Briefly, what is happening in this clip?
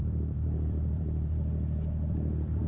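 Fishing boat's engine running steadily underway: a deep, even drone, with the rush of water along the hull.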